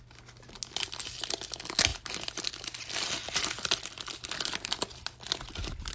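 Foil wrapper of an NBA Hoops trading card pack being torn open and crinkled by hand: a dense, rapid crackling that starts about half a second in and thins out near the end.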